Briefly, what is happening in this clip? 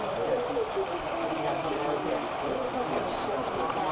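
Indistinct chatter of many people talking at once, with the steady low rumble of model trains running on the layout beneath it.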